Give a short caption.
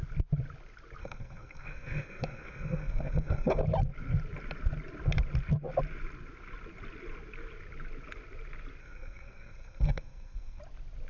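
Underwater sound picked up through a camera's waterproof housing while snorkelling: muffled rumbling and sloshing of water, with scattered clicks and knocks over a steady background hiss.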